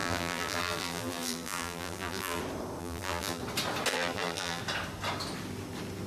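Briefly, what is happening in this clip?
Footsteps on a rubber gym floor, with a few scattered light knocks and clicks.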